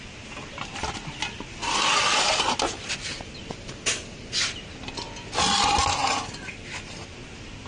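Two bursts of handling noise about three seconds apart: wet hilsa fish set down and shifted in a metal pan, with a few faint knocks.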